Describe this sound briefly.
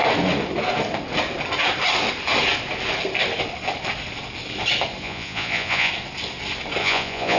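Long latex modelling balloon squeaking and rubbing as it is twisted by hand, in irregular squeaks with a few sharper, louder ones.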